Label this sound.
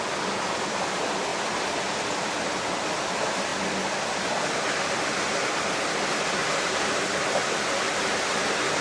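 stream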